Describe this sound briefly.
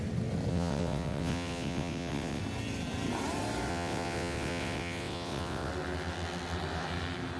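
Several two-stroke racing scooter engines revving together on a starting grid and accelerating as the field pulls away, with voices over them.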